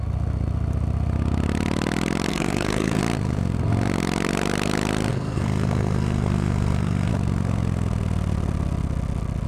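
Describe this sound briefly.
Yamaha MT-01's big V-twin engine under way, its pitch rising as the throttle opens and falling off several times as the bike winds through bends. Several surges of rushing noise come and go over it.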